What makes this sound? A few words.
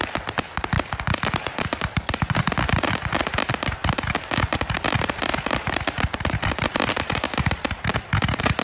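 firework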